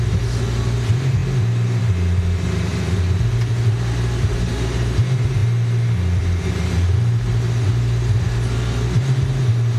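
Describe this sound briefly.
Glassblower's bench torch burning with a steady low rumble and a hiss over it.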